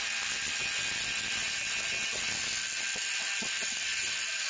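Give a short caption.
Electric angle grinder running with its abrasive disc pressed against a steel scissor blade, grinding the metal: a steady high whine over a hiss.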